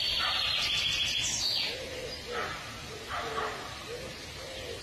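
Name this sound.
birds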